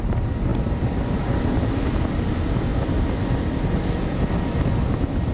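Quadruple Mercury Racing outboard engines running hard at about 4500 rpm while the boat turns at speed, with wind buffeting the microphone and water rushing past the hull; a steady, unbroken din.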